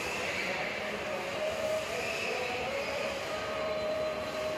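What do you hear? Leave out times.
Steady hubbub of a busy indoor shopping mall, echoing in the large hall, with a faint held tone running through it.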